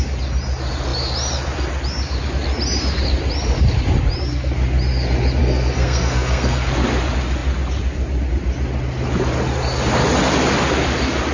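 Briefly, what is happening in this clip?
Small waves washing against shoreline rocks.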